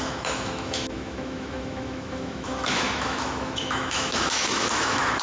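Table tennis ball knocked back and forth, clicking sharply off the paddles and table. A few clicks come in the first second, then a short lull, then a quicker run of strikes as a rally gets going from about three seconds in.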